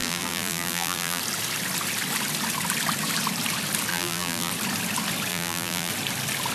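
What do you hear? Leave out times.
Water trickling steadily over a stacked-stone garden fountain.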